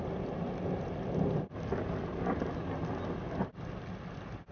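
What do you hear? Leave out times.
Steady rain with rumbling thunder, heard as a string of short spliced clips, each joined by a brief dropout.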